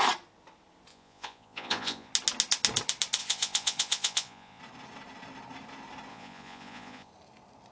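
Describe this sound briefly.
Gas stove burner being lit.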